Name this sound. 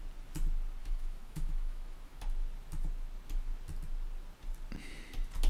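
mouse clicks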